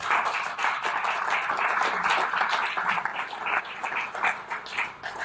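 An audience applauding, a dense patter of many hands clapping that begins just after the start and tapers off near the end.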